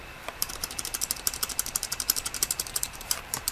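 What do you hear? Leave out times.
Typing on a computer keyboard.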